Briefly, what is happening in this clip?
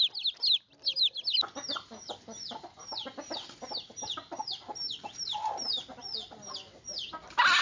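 Young birds peeping.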